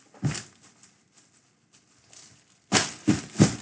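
Short knocks and scrapes of a cardboard jersey box being handled by gloved hands: one knock about half a second in, then a quick run of four near the end, with near silence between.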